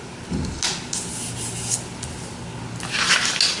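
Paper sticker being handled and pressed onto a planner page: light rubbing and rustling of paper with a few small clicks, the sharpest about a second in, likely from fingernails on the sticker.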